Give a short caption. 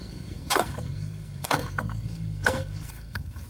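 Chopping into wood: about ten sharp, irregularly spaced blows, some in quick pairs.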